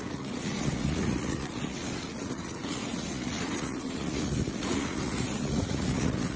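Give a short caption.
Wind buffeting the microphone of a camera moving along a road: a steady low rumble.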